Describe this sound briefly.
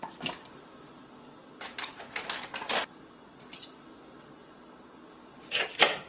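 Chef's knife cutting Korean green onions (daepa) on a wooden cutting board.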